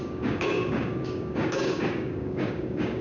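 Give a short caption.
Steady machinery hum.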